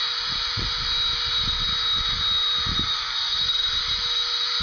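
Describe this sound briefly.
Electric horse body clippers running steadily with a high whine that wavers slightly in pitch as the blades move through the coat.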